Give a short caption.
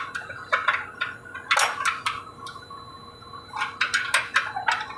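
Ratchet wrench clicking in short, irregular runs as it turns the fine-alignment bolt on a microwave radio's pole-mount bracket.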